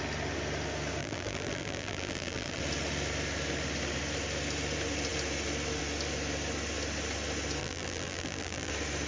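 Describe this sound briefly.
Compact tractor engines running steadily as the tractors till a flooded rice paddy, a continuous low hum under a steady hiss.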